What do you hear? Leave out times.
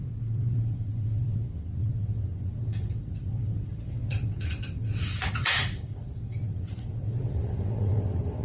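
Daisy VL underlever spring-piston rifle being worked and fired: light mechanical clicks and sharp cracks as it shoots a pellet on air alone, over a steady low hum.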